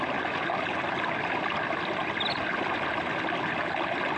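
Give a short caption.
Water trickling and babbling steadily.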